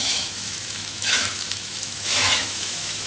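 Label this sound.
stirring wok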